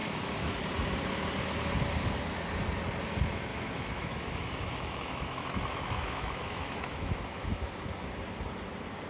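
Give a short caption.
Road and wind noise while riding a motorcycle.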